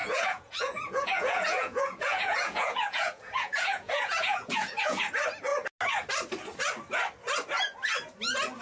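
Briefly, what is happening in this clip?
A litter of young puppies squealing, yelping and whimpering all at once, many thin high cries overlapping, as the hungry pups crowd a food bowl.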